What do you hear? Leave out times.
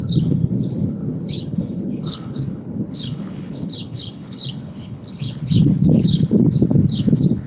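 Small birds chirping in rapid short calls over a low rumble of distant thunder from an approaching thunderstorm.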